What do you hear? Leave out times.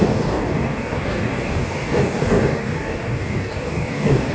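Electric multiple unit pulling slowly into the platform and passing close by: the rumble of its wheels on the rails, with a steady hum from the train.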